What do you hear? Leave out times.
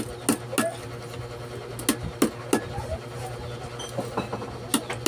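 Small mallet tapping copper winding wire down into the slots of an alternator stator during a rewind: sharp, irregular taps, often in quick pairs.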